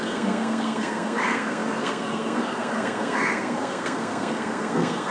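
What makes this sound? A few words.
crow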